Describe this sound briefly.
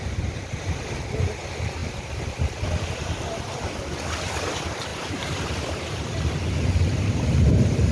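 Rough, storm-driven sea: waves crash against a boulder seawall and surge across flooded ground, with wind buffeting the microphone.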